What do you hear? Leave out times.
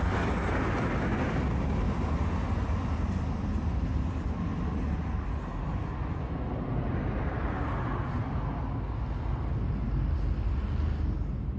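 Outdoor background noise by open water.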